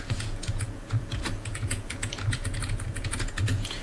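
Computer keyboard typing: a quick, irregular run of keystroke clicks as code is entered in an editor.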